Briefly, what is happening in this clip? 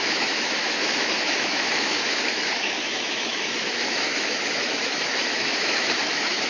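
Fast-flowing mountain creek rushing over rocks in a steady, loud whitewater rush, running too high to ford.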